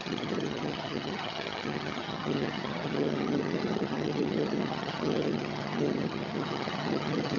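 Diesel engine of a river passenger launch running steadily, a continuous low, rough drone.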